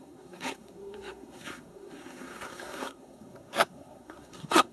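Steel trowel scraping along the wet mortar joint at the foot of a masonry block, smoothing and trimming off the excess mortar. It comes as a series of short sharp scrapes about one a second, with one longer rasp in the middle.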